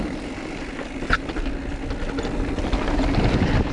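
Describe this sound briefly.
Mountain bike riding down a trail, heard from an onboard camera: wind rushing over the microphone and rolling tyre noise, a continuous rumble that rises and falls with speed.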